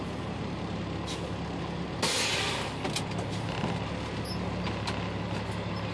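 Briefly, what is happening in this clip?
Vehicle engine running steadily while driving, heard from inside the cab as a low drone.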